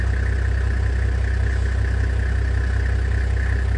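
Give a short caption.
Vehicle engine idling steadily, a low drone that does not change in pitch or pace.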